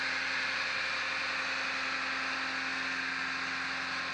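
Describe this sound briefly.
Water-well drilling rig's engine running at a steady speed, a constant loud drone with a steady hum.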